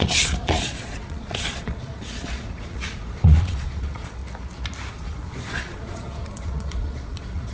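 Spatula scraping and squishing thick chocolate brownie batter out of a bowl into a baking pan, in short scrapes. A single dull knock comes about three and a half seconds in.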